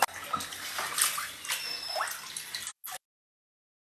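Shallow floodwater on an indoor floor splashing and plopping, with a couple of short rising plops. The sound then cuts out to complete silence about three seconds in.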